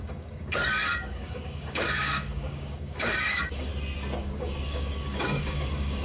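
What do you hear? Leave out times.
Metal lathe machining a tractor rear axle housing: a steady low motor hum.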